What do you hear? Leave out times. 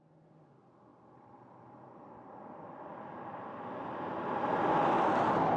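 A 2018 Hyundai Elantra GT driving past.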